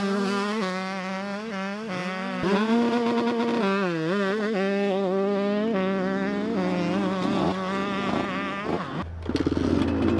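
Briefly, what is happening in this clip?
Small youth motocross bikes revving with a high two-stroke buzz.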